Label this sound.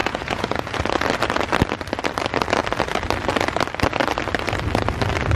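rain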